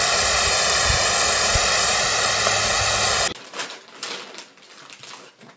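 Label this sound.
water spray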